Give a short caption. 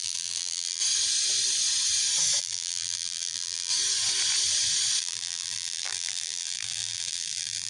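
Steady hiss of compressed air flowing through a pneumatic vacuum brake bleeder, drawing brake fluid and air out of the caliper's bleed nipple into the catch bottle.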